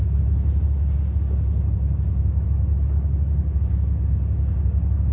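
Steady low rumble of background noise with faint rustles over it.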